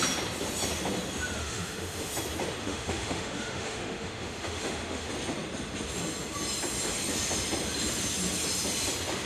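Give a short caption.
Container wagons of a long freight train rolling past on the rails, with brief high wheel squeals now and then.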